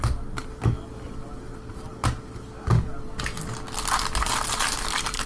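Trading cards being flipped through by hand, with a few soft clicks as cards slide off the stack. From a little past halfway, a foil card-pack wrapper crinkles continuously as it is handled.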